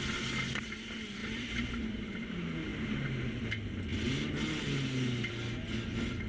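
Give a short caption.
Nissan Micra banger race car's engine heard from inside the stripped cabin, revving up and down as it is driven hard, with frequent sharp knocks and rattles.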